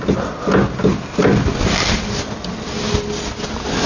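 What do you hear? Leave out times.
Scattered light clicks and knocks of hands working at a motorcycle's rear wheel and brake as the freshly pumped-up rear brake is tested.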